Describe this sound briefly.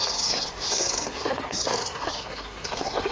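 A flock of quelea and doves chattering, with many short high chirps, wing flutters and quick taps, while a marabou stork lunges among them.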